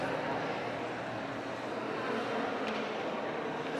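Steady background murmur of indistinct visitors' voices in a large museum hall.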